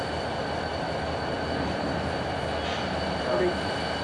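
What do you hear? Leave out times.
Diesel switch locomotive running at a steady idle.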